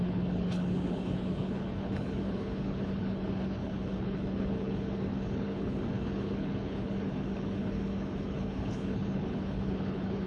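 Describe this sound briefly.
Airliner cabin noise on the landing approach: the steady roar of the jet engines and rushing air.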